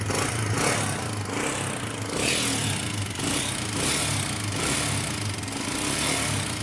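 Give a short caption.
Honda CG125's single-cylinder four-stroke engine running steadily at idle, with a regular mechanical ticking from inside the engine: an internal noise fault that has not yet been traced to the cam, tappets or rocker pins.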